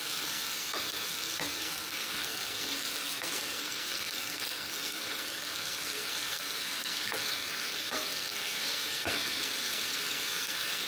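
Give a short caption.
Jumbo shrimp sizzling as they sauté in oil in a frying pan: a steady high hiss.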